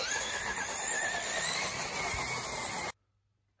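Electric remote-control car running, its motor whining with a wavering pitch over a loud, steady hiss, cutting off suddenly about three seconds in.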